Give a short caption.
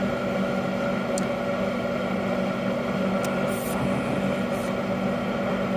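Steady electrical hum and whir, with a few faint ticks.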